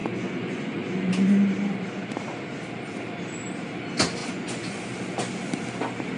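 A steady, rumbling mechanical noise, like a vehicle or machinery, with a brief swell about a second in and a few sharp knocks near the end.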